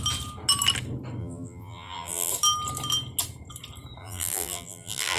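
Eating utensils clinking against bowls in a few separate short clinks, some ringing briefly, with a sharper knock near the end. A steady low hum runs underneath.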